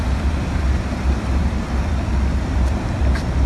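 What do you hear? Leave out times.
2003 Saturn LW300 wagon's 3.0-litre V6 idling, a steady low rumble.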